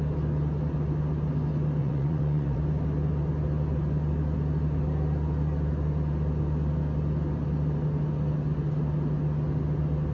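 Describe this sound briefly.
Airbus A321 cabin noise in flight, heard at a window seat beside the CFM56 turbofan engine: a steady low engine drone over the rush of airflow past the fuselage.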